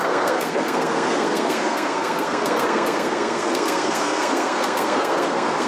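Steady low hiss of background noise with faint, scattered clicks.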